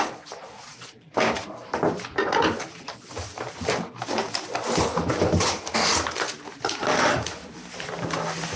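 Paper rustling and handling at a table in irregular bursts: bid documents shuffled and an envelope opened.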